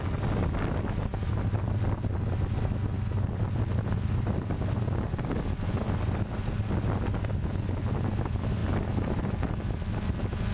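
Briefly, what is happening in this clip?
DJI F550 hexacopter's six electric motors and propellers running steadily while it hovers and slowly descends, heard up close from the camera on its frame.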